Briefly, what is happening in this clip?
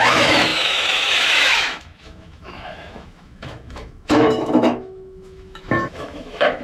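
Handheld electric drill with a socket run in several bursts to spin the blade nuts off a mower deck's spindles, its whine falling away as each burst ends. Clicks and clanks of the socket and steel blades being handled come in between.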